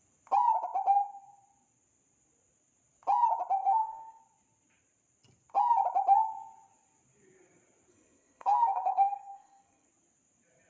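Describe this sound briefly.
Zebra dove singing.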